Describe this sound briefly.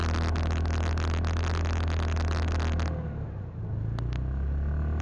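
Yamaha Rhino side-by-side's single-cylinder engine held at high revs while spinning donuts on snow.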